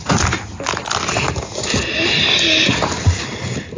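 Plastic pocket pages of a trading-card binder crinkling and rustling as they are turned, with scattered light clicks and taps.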